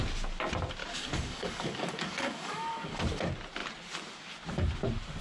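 Camping gear being handled and set down on a wooden deck: a string of light knocks and clicks, with a short faint whistle about halfway through.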